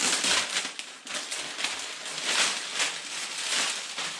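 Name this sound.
plastic bag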